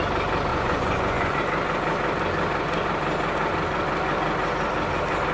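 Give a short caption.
Indo Farm tractor's engine running steadily while it powers the hydraulics of the rig's stabiliser jacks.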